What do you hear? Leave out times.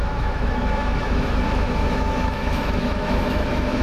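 Class 749 diesel-electric locomotive hauling measuring cars past at close range: a low rumble as it approaches.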